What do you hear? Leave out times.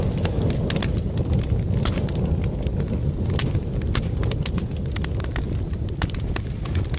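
Wood fire crackling and popping, with irregular sharp snaps over a steady low rumble.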